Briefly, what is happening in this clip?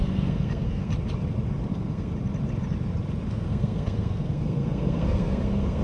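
Riding a Yamaha Taurus motorbike in city traffic: the bike's engine and road noise run steadily.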